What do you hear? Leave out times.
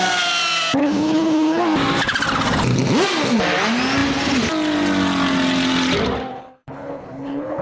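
BMW E30 M3 Group A rally car's S14 2.3-litre four-cylinder engine at high revs.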